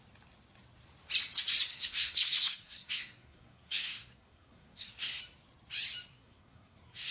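Western scrub-jay screeching: a fast run of harsh calls about a second in, then five single harsh calls spaced through the rest.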